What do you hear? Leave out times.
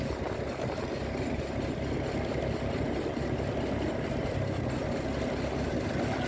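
Motorcycle engine running steadily while riding.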